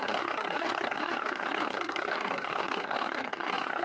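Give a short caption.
Grinder of a 1993 Mattel McNugget Snack Maker toy running steadily, grinding crispy rice cereal and spraying the crumbs over bread nuggets in its plastic bin to coat them. The grinding is loud and even, with no breaks.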